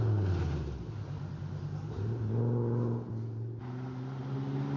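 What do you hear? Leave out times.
Rally car engine at full throttle on a gravel stage, passing close by.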